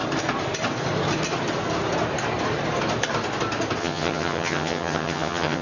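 Busy street-food market ambience: a steady low mechanical hum under a dense din, with frequent short clinks and clatter.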